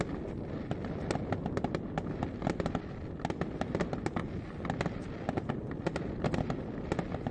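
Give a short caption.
Fireworks display.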